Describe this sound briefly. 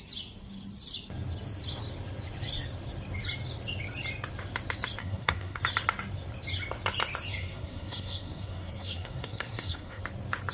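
Small birds chirping and twittering: many short, high calls in quick succession.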